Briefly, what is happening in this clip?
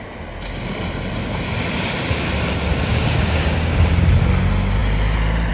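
Cars driving through a flooded ford: engines running and water splashing and spraying off the wheels over the steady rush of the river. The sound changes suddenly several times as one short clip cuts to the next.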